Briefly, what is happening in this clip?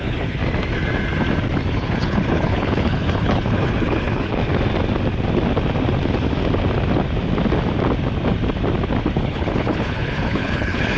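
Honda Hornet 900's inline-four engine running steadily while riding, with wind rushing over the GoPro microphone.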